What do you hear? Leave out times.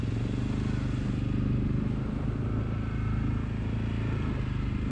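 ATV (quad) engine running steadily under way on a dirt trail.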